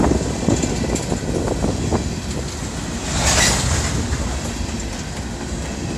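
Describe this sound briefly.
Empty coal hopper cars of a long freight train rolling past, with wheels rumbling and clacking.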